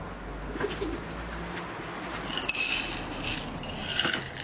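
A pigeon cooing in the background, with two short bursts of rattling, around the middle and near the end, as small gravel stones are handled and scattered from a metal pot.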